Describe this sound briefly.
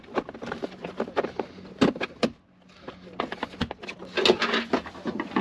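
Hard plastic rear cargo trim panel of a Jeep Wrangler JL being pried loose with a pry tool: a dense run of plastic clicks, scrapes and knocks as its clip tabs are worked free.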